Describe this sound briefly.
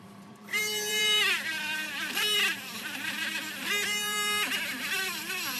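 Old asbestos gasket being scraped off the flange of a Porsche 924 Turbo wastegate housing held in a vise.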